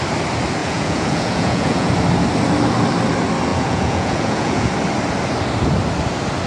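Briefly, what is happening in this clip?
Floodwater rushing through a river barrage and past its concrete piers: a loud, steady wash of water noise.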